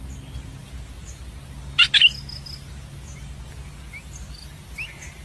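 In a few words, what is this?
bird wings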